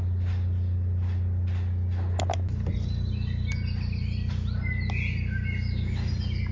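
Small birds chirping over a steady low hum, with two sharp clicks about two seconds in; the chirping sets in just after the clicks.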